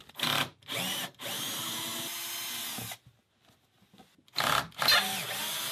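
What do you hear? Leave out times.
Cordless drill-driver backing screws out of a boat's wooden galley cabinetry. Short stop-start bursts and knocks come first.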